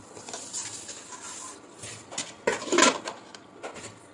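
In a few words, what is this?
ladle and pot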